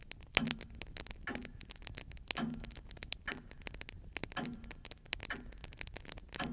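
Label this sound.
clock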